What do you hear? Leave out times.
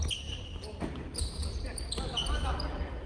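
Basketball dribbled and bouncing on a hardwood gym floor during live play, with players calling out to each other, all echoing in a large hall.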